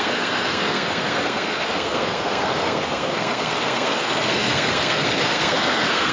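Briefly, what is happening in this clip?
Rushing floodwater, growing steadily louder and ending in a loud rush of water pouring at a 24-inch culvert too small for the heavy rain.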